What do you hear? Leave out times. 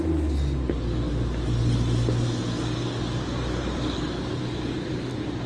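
Street traffic rumble.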